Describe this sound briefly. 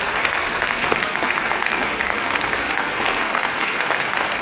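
Large concert-hall audience applauding, a dense, steady clapping.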